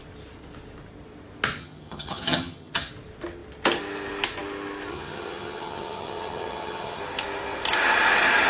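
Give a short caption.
Bosch CNHR22 hand mixer's electric motor running with no beaters fitted.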